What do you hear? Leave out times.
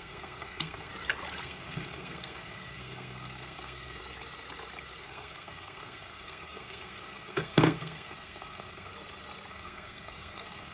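Tap water running steadily into a metal bowl in a stainless steel kitchen sink. A few short knocks break through.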